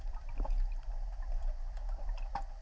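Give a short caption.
Muffled underwater noise picked up by a camera in a waterproof housing during a freedive.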